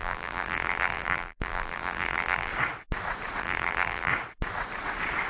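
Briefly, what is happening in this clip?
A short burst of applause-like crackling noise looped over and over.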